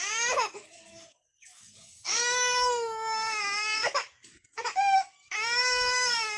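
Baby crying in long wails, each held steady for a second or two, with short pauses for breath between.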